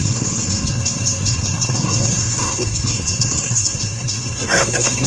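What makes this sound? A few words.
macaque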